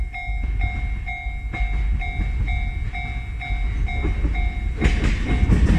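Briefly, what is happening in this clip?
Level-crossing warning bell ringing in steady repeated dings.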